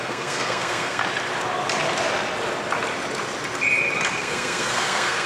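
Ice hockey game sound in an arena: a steady noisy wash with scattered clacks of sticks and puck and some voices. About three and a half seconds in comes one short blast of a referee's whistle.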